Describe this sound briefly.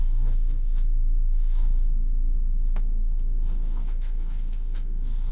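Glossy photobook pages being turned and handled, a few soft paper swishes with light ticks, over a steady low hum.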